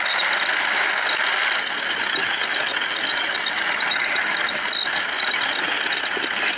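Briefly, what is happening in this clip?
Toy remote-control car's small electric motor and see-through plastic gear mechanism running, a steady rattling whir with a thin high whine as the car drives over rough dirt. The level jumps up or down abruptly a few times.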